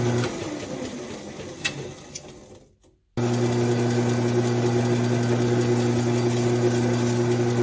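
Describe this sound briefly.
Grizzly G9972Z metal lathe running, a steady hum of motor and gearing.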